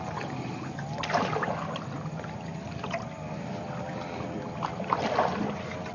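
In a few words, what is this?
boat paddle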